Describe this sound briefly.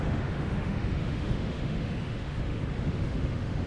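A steady, loud, deep rumbling noise with a hiss above it, much like a thunderstorm.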